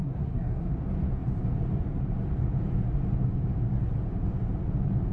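Steady road and engine noise inside a moving car's cabin, mostly a low rumble.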